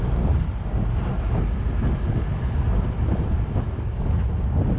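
Open-sided safari jeep driving along a dirt track: a steady engine and road rumble, with wind buffeting the microphone.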